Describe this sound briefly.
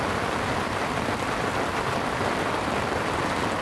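Heavy rain falling steadily, a dense even hiss of raindrops.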